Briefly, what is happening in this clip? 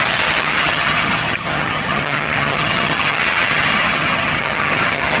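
Diesel engines of hydraulic excavators running steadily while an excavator arm breaks through a building's concrete walls, with irregular crunching and clattering of falling debris and a few sharp knocks.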